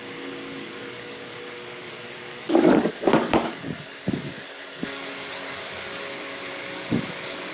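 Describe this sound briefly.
Solid wooden blocks knocked against each other and set down on a wooden workbench.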